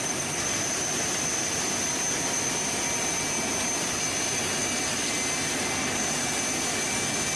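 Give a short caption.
Jet dragster's turbine engine running steadily with a high whine.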